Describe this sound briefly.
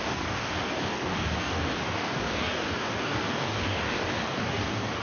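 Fast, swollen stream rushing and churning as white water over rocks and a low ledge in a stone channel: a steady, unbroken rush of water.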